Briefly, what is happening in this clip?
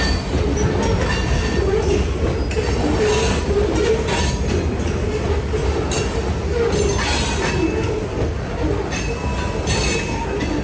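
Freight train's covered hopper cars rolling past close by: a steady rumble of steel wheels on the rails, with a wavering squeal from the wheels and scattered clanks and knocks from the cars.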